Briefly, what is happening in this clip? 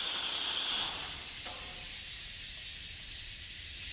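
Compressed air hissing out of a passenger coach's alarm chain valve: the brake-pipe air leakage after the alarm chain is pulled.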